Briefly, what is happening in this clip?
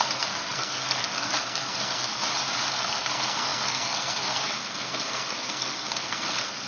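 Leafy greens and beef sizzling in a hot frying pan as they are stir-fried with a wooden spatula, with a few clicks of the spatula against the pan.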